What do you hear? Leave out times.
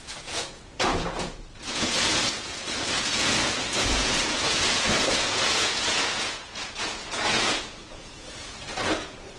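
Clear plastic bag around a desktop computer tower crinkling and rustling as it is handled and pulled off, with a couple of dull thumps.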